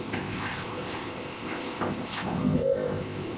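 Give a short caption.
A Mugunghwa-ho passenger train running at speed, heard from inside the carriage: a steady rumble and rattle of the wheels on the track.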